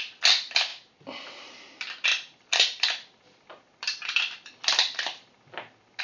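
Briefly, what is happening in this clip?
Speed Beez magazine loader feeding 9mm cartridges into a Glock magazine: each round is dropped into the loader and the scissor-like handles are squeezed to push it down.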